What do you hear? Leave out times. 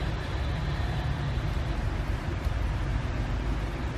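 Heavy rain pouring steadily over a constant low rumble.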